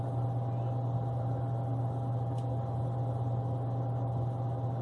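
A steady low hum that does not change, with a fainter steady higher tone above it and one faint click about two and a half seconds in.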